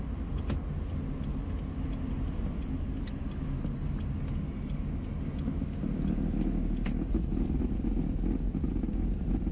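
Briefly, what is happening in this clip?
A moving car's engine and road noise heard from inside the cabin: a steady low rumble that swells and eases a little as the car drives on.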